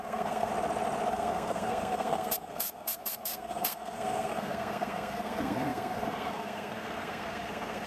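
R134a refrigerant hissing steadily out of the loosened charging-hose fitting on an AC manifold gauge set as air is purged from the line. A quick run of sharp clicks comes about three seconds in.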